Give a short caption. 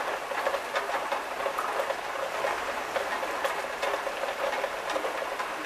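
Steady, faint, fine patter of many tiny ticks, like falling wet snow landing on branches and surfaces.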